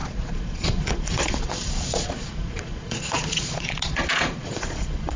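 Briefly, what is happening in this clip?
A cardboard trading-card box being handled and opened by hand: scattered rustles, scrapes and light taps against a glass counter.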